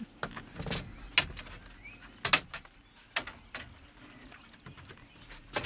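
A string of irregular sharp knocks and clatters, about eight in all, the loudest about two and a half seconds in, over a faint steady hiss.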